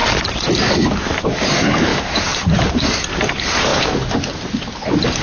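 Small waves slapping against the hull of a drifting riveted metal fishing boat, with wind on the microphone and irregular knocks, the loudest about two and a half seconds in.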